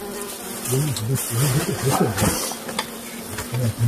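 A flying insect buzzing faintly close by, its pitch wavering up and down as it circles.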